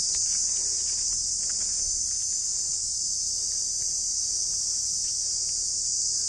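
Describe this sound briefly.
Steady, high-pitched insect chorus droning without pause.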